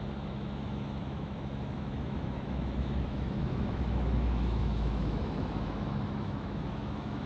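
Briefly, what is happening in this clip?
Diesel engine idling with a steady hum.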